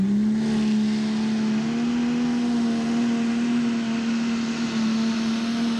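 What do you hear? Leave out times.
New Holland light limited super stock pulling tractor running at full throttle under the load of a weight-transfer sled.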